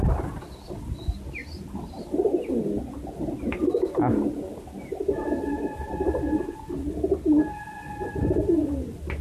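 Domestic pigeons cooing, low coos repeated in several rounds, with a sharp knock at the start and another about four seconds in.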